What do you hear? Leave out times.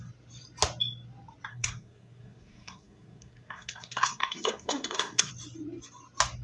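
Irregular light clicks and taps in short clusters, as black paint is flicked from a stick or brush and spattered onto a pour-painted canvas.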